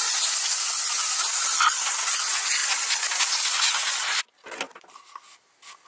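Compressed air hissing from an air-hose blow gun as it blows out an oil filter housing cap, a loud steady hiss that cuts off sharply about four and a half seconds in. Faint rubbing and light clicks follow.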